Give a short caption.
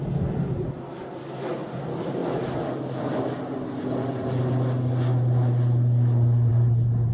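ATR 72 twin-turboprop airliner passing low overhead, its engine and propeller drone growing steadily louder as it approaches.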